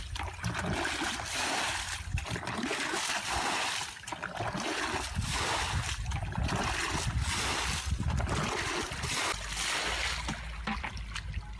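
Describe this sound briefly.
Muddy water splashing as a plastic bucket scoops it from a shallow flooded ditch and flings it out, with trickling between throws.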